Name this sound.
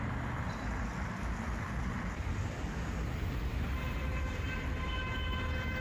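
traffic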